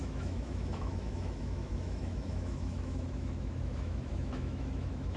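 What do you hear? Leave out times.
Heritage railway passenger coaches rolling past along the platform: a steady low rumble of wheels on rails, with a few scattered clicks.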